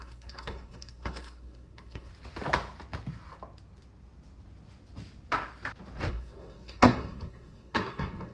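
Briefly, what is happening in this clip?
Plastic food packs and containers handled and set down on a kitchen counter: scattered clicks, light knocks and crinkly rustling of thin plastic.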